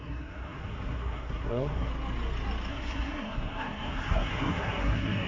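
An SUV driving slowly past on a town street, its engine and tyre noise swelling steadily as it comes near.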